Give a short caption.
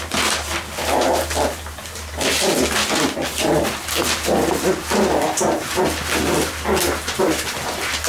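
Cotton de Tulear puppies vocalising in short bouts as they wrestle in play, over repeated crackling and rustling of newspaper being pawed and tugged.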